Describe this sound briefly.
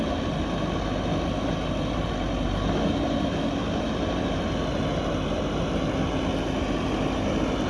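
JCB backhoe loader's diesel engine running steadily while the backhoe arm digs and swings soil into a tipper truck: an even drone with a faint high whine.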